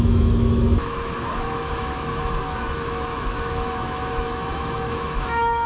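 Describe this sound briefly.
Holzher Pro-Master 7125 five-axis CNC router running: a steady machine whine with a heavy low rumble.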